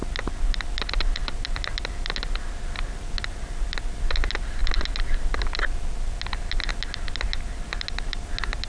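A foam-covered steel wheel rim and tyre being scrubbed by hand, giving irregular scratchy rubbing and clicking strokes over a faint steady hum.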